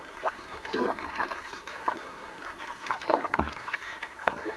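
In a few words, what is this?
kayak paddle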